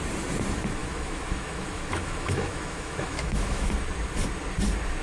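Low background room tone with a scattered series of light clicks and knocks, about eight, irregularly spaced.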